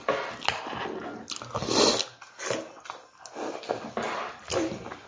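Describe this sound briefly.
Biting and chewing sauced chicken wing meat off the bone, with irregular wet mouth clicks and smacks.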